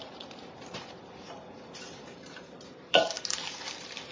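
Soft squishing and scraping of a cooked cabbage mixture scooped by hand out of a stainless steel mixing bowl, with a few small clicks and a single louder knock about three seconds in.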